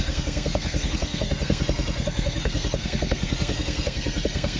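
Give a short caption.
Table circular saw ripping a coconut-wood plank: a steady hiss from the blade cutting the wood, over the rapid, even chugging of the engine that drives the saw.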